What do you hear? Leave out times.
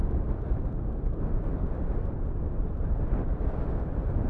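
Motorcycle riding over a rough gravel dirt track: a steady, loud rumble of wind on the microphone mixed with the bike and its tyres on loose stones, with no distinct engine note standing out.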